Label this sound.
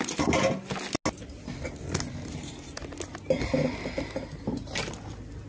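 wood fire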